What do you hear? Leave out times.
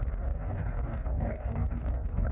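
Steady muffled underwater rumble and water noise picked up by a submerged camera.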